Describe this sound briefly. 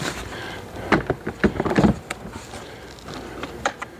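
Hard plastic knocks and clicks as an Apimaye insulated plastic hive top is set down onto the hive and fitted into place.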